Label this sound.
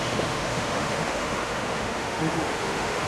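footsteps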